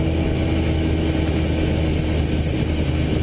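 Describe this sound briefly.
Car driving steadily over a dirt lake bed: an even engine note under tyre rumble and wind noise on a hood-mounted microphone, with a few faint ticks from the surface.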